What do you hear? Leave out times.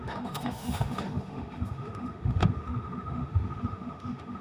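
A cardboard box being handled close to the microphone: brief rubbing and scraping against the card and a couple of sharp taps, over a low handling rumble and a faint steady whine.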